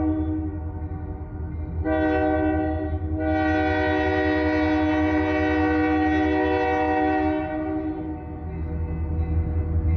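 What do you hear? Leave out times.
Locomotive air horn sounding the grade-crossing signal, long, long, short, long, as the train approaches, over the steady low rumble of the oncoming locomotive.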